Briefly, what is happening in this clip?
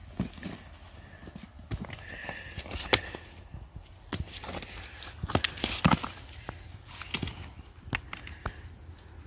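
Rocks being handled and shifted: scattered, irregular light knocks and clatter of stone on stone, with small scrapes of a gloved hand on rock.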